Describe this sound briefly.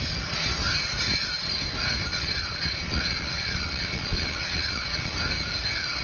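Lathe parting off a metal cylinder liner (sleeve) with a parting tool: a steady, high, slightly wavering squeal from the tool cutting into the spinning sleeve over the running machine.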